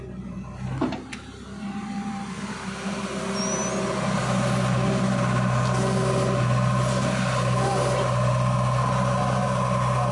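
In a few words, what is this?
backhoe loader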